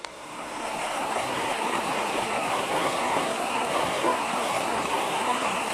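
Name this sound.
stream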